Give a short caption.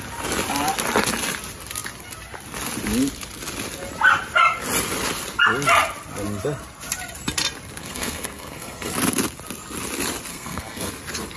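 A dog barking in three short bouts of quick, repeated barks.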